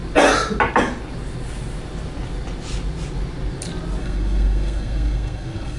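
Three sharp clicks in quick succession about half a second to a second in, then two fainter clicks a few seconds later, from hands working a computer mouse and keyboard. A steady low electrical hum runs underneath.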